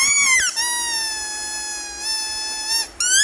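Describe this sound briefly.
Rubber squeaky toy squeezed in long, drawn-out squeaks: a first one rising in pitch.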